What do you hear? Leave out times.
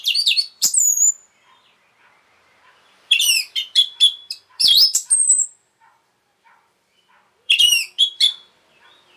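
Orange-headed thrush singing loudly in short bursts of rapid, sweeping, high notes, about nine phrases with brief pauses between.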